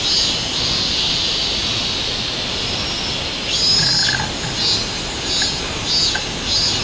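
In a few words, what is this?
cicada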